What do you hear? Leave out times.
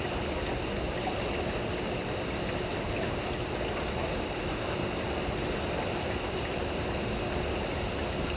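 Turbulent dam tailwater rushing and churning around a small boat, a steady wash of noise with a faint steady hum beneath it. A few light taps break through.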